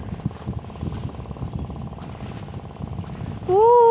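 Wind buffeting the phone's microphone as a low, uneven rumble. Near the end a voice comes in with one long call that rises and then falls.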